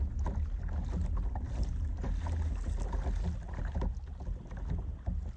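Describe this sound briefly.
Wind buffeting the microphone on a fishing kayak at sea: a heavy, steady low rumble with water splashing and lapping against the plastic hull in small crackling spatters.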